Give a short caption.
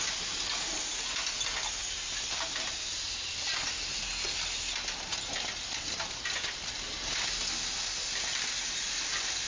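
Automatic broom head assembly machinery running: a steady hiss over a low hum, with frequent irregular clicks and clacks from the mechanism.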